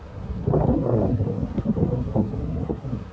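Wind buffeting the phone's microphone in uneven gusts, a low, rumbling noise.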